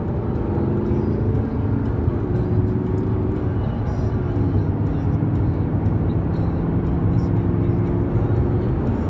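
Audi R8's mid-mounted 4.2-litre V8, heard from inside the cabin, running steadily under tyre and road rumble. The engine note drops about halfway through, then starts rising near the end as the car accelerates.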